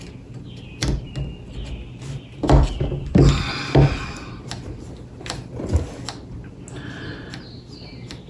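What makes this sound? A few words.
gun parts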